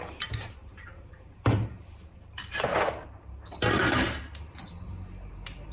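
Clatters of a glass pot lid being set onto a stainless steel pot, loudest about three and a half seconds in, followed by short high beeps from the AEG hob's touch controls as the heat is set to 6.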